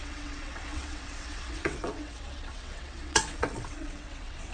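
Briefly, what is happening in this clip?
Chopped purslane and vegetables sizzling in olive oil in a stainless steel pot while a spatula stirs them.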